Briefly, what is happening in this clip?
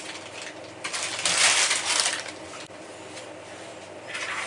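Someone tidying a room: fabric rustling in two longer stretches, and a few sharp clicks and knocks as small objects such as cups are picked up and set down on a side table.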